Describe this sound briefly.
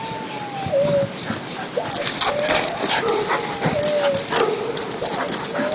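Large dog whining in excitement.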